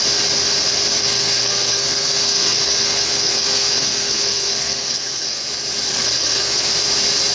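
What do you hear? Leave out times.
A small electric motor runs with a steady whine and a rush of air.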